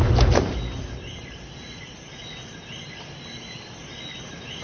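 Outdoor insect ambience: insects chirping in short repeating calls over a steady high-pitched drone. A loud low rumble with a couple of sharp clicks dies away within the first second.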